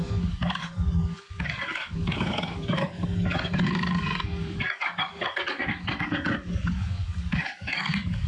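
Handheld power carving tool grinding into wood: a steady motor hum under a rough scraping noise, with the cutting breaking off briefly a few times between passes.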